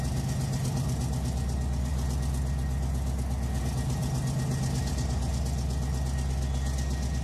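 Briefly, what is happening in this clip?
PzH 2000 self-propelled howitzer's V12 diesel engine idling steadily.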